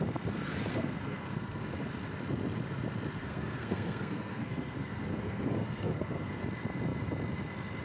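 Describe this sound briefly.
Wind rushing over the microphone on a moving motorbike, with the bike's engine running underneath.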